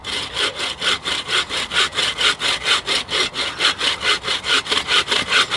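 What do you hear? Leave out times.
Folding pruning saw cutting across a dead, partly rotten log, back-and-forth strokes that build from slow and quiet to a fast, even rhythm.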